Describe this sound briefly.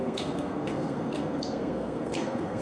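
Close-up eating sounds of lobster.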